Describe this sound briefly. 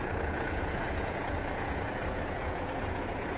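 Big diesel engine of a heavy-haulage ballast truck idling steadily with a deep, low, even sound.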